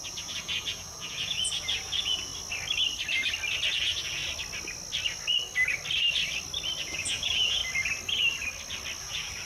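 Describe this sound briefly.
A flock of light-vented bulbuls calling, a lively, overlapping chatter of short chirps coming in louder clusters.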